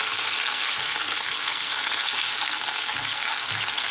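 Oil and chicken fat sizzling steadily in a hot cast-iron skillet as a whole chicken sears over the burner.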